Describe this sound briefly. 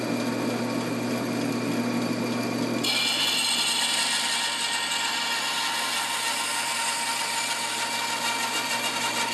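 Bandsaw converted from wood to metal cutting, running with a steady motor hum while its blade cuts 1/8-inch steel. The cutting is a high hiss that comes in long stretches.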